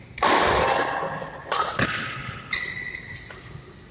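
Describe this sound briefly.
Badminton rally.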